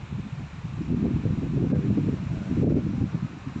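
Typhoon wind buffeting the microphone: a low, gusty rumble that swells about a second in and is loudest around two to three seconds.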